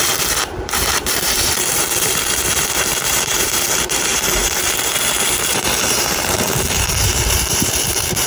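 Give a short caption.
Stick-welding arc burning an E6013 electrode.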